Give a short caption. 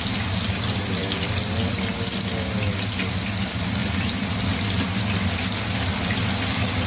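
Marinated chicken pieces shallow-frying in hot oil on an iron tava: a steady sizzle.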